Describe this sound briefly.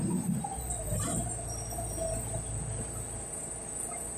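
City bus heard from inside: the engine and drivetrain rumble.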